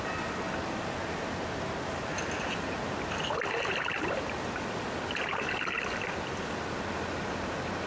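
Two paddle strokes in water, about two seconds apart, each a short splash and trickle, over a faint steady hiss.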